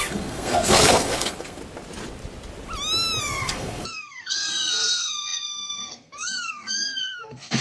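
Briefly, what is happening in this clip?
Young kittens meowing over and over: a string of short, high-pitched mews from several kittens, each rising and falling in pitch.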